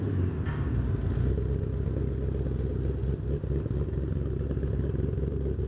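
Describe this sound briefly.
Shelby GT500's supercharged 5.4-litre V8 starting up after sitting unused for a while.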